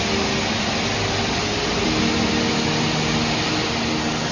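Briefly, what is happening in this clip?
A large waterfall's loud, steady rush of falling water.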